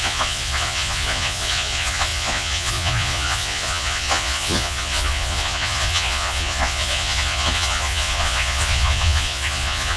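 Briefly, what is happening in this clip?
Fish steaks shallow-frying in hot oil in a pan.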